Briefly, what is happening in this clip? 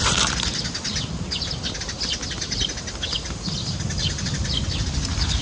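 Outdoor ambience of small birds chirping in short repeated calls, over a steady low rumble.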